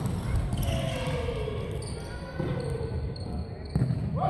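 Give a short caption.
A futsal ball being kicked and bouncing on a wooden sports-hall floor, with players shouting and calling to each other. The sounds echo in a large hall.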